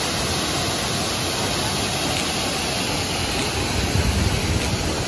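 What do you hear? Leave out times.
Steady rush of water flowing over rocks in a shallow river.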